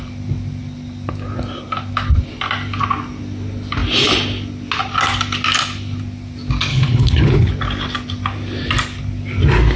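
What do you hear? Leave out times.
Plastic clicks, taps and handling noises at irregular intervals as small parts of a Nerf Rival Roundhouse blaster are fitted back into its plastic shell, over a faint steady hum.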